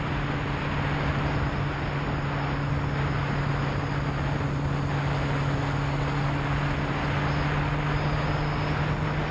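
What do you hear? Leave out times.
Yamaha Fazer motorcycle engine running at steady cruising revs, its hum holding an even pitch, under a constant rush of wind over the microphone.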